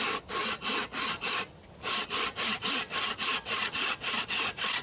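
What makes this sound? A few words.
bow saw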